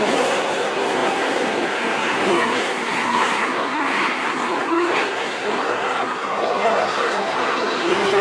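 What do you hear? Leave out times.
Several IMCA stock cars' V8 engines running hard in a race, a loud blend of engines whose notes rise and fall as the cars lift and accelerate through the turns.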